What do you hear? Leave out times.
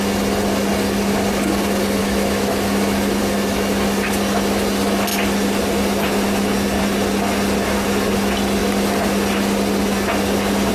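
A steady electrical or mechanical hum with a constant hiss, and a few faint ticks now and then.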